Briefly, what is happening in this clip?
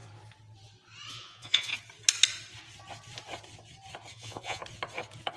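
Wooden rolling pin rolling slices of bread flat on a stone countertop: irregular rubbing and scraping strokes with several sharp knocks as the pin meets the counter. A faint steady low hum runs underneath.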